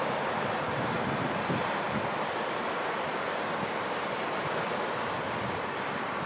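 Steady rushing noise of wind buffeting the microphone, with no separate firework bangs standing out.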